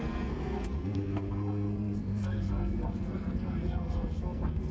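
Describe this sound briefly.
Drift car engine heard from inside the cabin, its revs swinging up and down repeatedly through a drift run, with tyre squeal.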